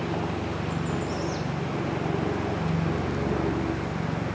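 Vehicle engine running low and steady, with a light wash of outdoor noise. A short, high descending chirp about half a second in.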